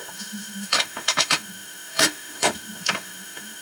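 A run of light, sharp clicks and taps from handling something. Four or five come in quick succession about a second in, then a few single ones, the loudest just after the two-second mark.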